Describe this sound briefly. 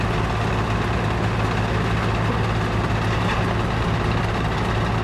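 Heavy diesel machinery running at a steady speed: a constant low engine hum with a noisy mechanical rumble over it and no change in pace.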